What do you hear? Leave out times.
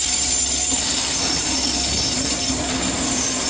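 Class 67 diesel locomotive passing close by, its two-stroke V12 engine running with a steady drone and a continuous high-pitched noise from the wheels on the rails.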